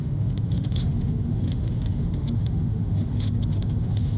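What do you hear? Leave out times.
Opel Astra Coupé being driven along a snow-covered road, heard from inside the cabin. Engine and road noise make a steady low drone, with an uneven hiss from the tyres rising and falling over it.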